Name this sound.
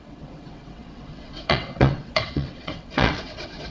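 sieve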